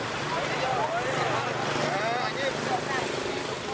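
Road traffic: a vehicle driving past, with a steady low engine hum through the middle, under people's voices chattering.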